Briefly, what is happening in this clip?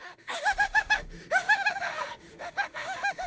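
A group of boys laughing and giggling in quick repeated bursts of high-pitched ha-ha-ha, several bouts one after another.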